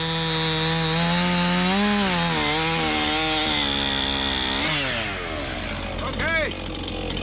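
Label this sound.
chainsaw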